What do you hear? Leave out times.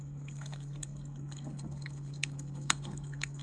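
A plastic spoon stirring and mashing mayonnaise in a ceramic bowl.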